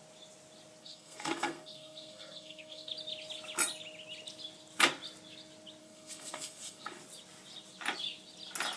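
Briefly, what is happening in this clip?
Scattered knocks and scrapes from a plastic bucket stuck around a goat's neck, bumping and dragging on the straw-covered ground as she walks, with faint chirps in the background.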